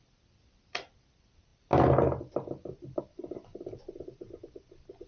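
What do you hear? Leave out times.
Garden hose being twisted and forced onto a brass hose fitting.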